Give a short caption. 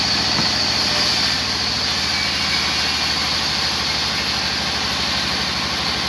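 Large sawmill band saw running steadily while ripping a thick wooden plank fed by hand through the blade: a continuous high whine over a low motor hum.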